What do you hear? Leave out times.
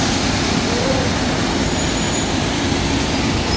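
Steady road traffic noise from a busy city street, cars passing with a low rumble.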